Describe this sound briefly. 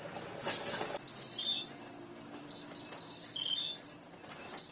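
Metal lathe running while a cutting tool turns the face of a steel truck wheel rim plate, with a steady machine hum.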